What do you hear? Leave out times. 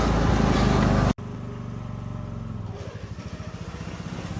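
John Deere L100 riding lawn mower engine running hard with its governor removed as the mower is driven fast in fourth gear.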